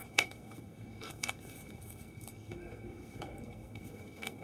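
2021-22 Panini Select basketball trading cards being slid one by one off a stack in the hand: faint, scattered clicks and light rustles of card edges against each other.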